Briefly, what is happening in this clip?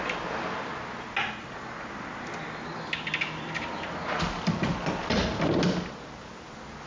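Redding T-7 turret reloading press being cycled to full-length resize and deprime brass cases: clusters of metallic clanks and clicks from the lever, ram and brass being seated and pulled, in four bursts with quieter gaps between.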